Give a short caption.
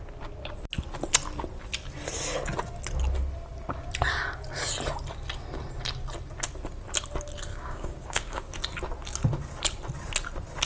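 Close-up chewing and wet mouth sounds of someone eating rice and egg curry, with many small smacks and clicks.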